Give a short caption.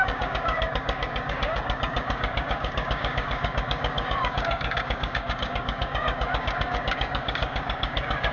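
Eicher 242 tractor's two-cylinder diesel engine running steadily under load with a fast, even thudding beat, pulling a disc harrow through soil.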